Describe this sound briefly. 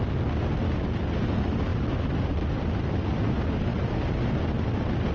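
Rans Coyote ultralight's engine and propeller running steadily in cruise, a constant loud drone mixed with rushing airflow past the under-wing microphone.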